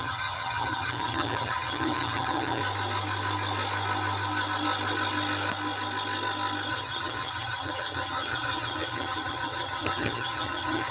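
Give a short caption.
Electric citrus juicer's motor humming steadily while an orange half is pressed onto its spinning reamer cone.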